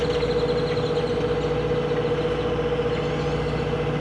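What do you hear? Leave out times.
Steady mechanical hum of an engine running at the dock.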